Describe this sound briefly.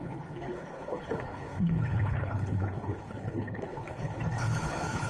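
Scuba diver breathing underwater through a regulator.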